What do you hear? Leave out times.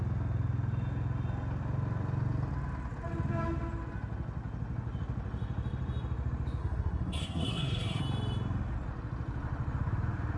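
Bajaj Dominar 400's single-cylinder engine running under way in slow traffic, a steady low rumble that rises and falls with the throttle.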